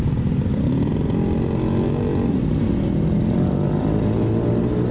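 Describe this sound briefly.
Road traffic passing close by: motorcycle and car engines running as they drive past.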